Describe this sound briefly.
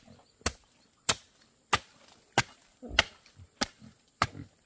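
Chickens clucking.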